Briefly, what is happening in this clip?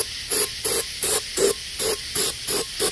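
Aerosol spray-paint can spraying in dozens of short bursts.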